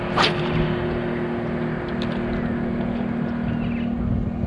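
Electric trolling motor humming steadily on a small boat, with wind and water noise; one pitch of the hum drops out about three seconds in. About half a second in, a single quick swish of a fishing rod being cast.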